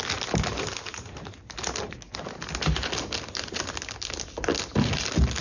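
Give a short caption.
Plastic shrink-wrap on a cardboard box crinkling and tearing under the fingers as it is handled and picked open.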